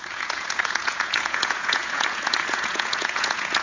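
Audience applauding, starting abruptly, with individual claps close to the microphone standing out from the crowd.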